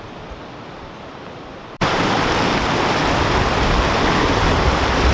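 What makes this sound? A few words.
stream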